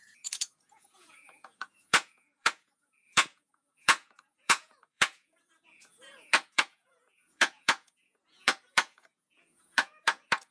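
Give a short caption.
Sharp taps of a mallet driving a wood-carving chisel into a block of wood, cutting a flower pattern.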